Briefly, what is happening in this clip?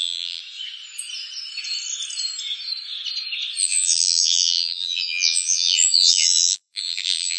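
A steady outdoor chorus of small animals making high-pitched chirping calls in rapid trills and chatters, swelling and fading in bouts.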